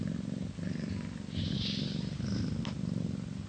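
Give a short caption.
A cat purring softly and steadily, the purr swelling and easing with each breath.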